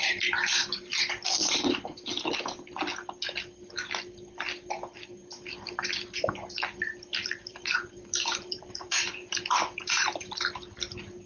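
Pani puri eating up close: crisp puri shells dunked into a bowl of spiced water with splashing and dripping, then crunched and chewed, a string of many short crackles and clicks.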